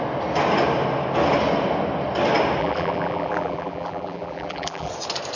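Overhead crane running as it carries the haul-off unit hanging in its slings, a steady mechanical noise that slowly eases, with a quick run of sharp clicks near the end.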